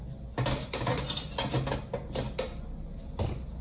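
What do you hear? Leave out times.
Water poured from a plastic cup into a ceramic-lined saucepan, splashing into the pot.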